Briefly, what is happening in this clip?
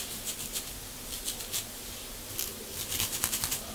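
A plastic fine-tooth comb scratching through short, tightly coiled hair against a dry, flaking scalp, in quick repeated scraping strokes.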